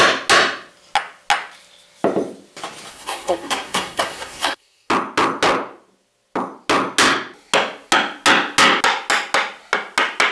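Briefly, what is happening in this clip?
Tenons being cut by hand in a walnut tabletop.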